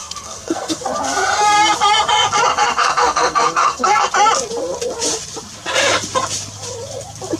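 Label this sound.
chicken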